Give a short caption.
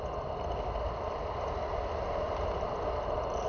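Steady mechanical hum and rattle of a bicycle ride picked up by a camera mounted on the bike, with low road rumble and a few brief dips and clicks.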